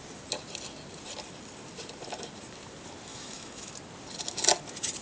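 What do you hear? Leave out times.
Turning tool cutting a spinning wooden blank on a homemade wood lathe.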